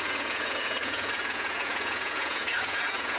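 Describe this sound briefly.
Tractor diesel engine running under way with a steady, dense, fast rattle, heard close up from the driver's seat.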